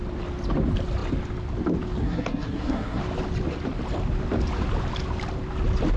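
Kayak on the water: low wind rumble on the microphone and water noise against the hull, with a few short knocks about one and two seconds in and a faint steady hum that stops near the end.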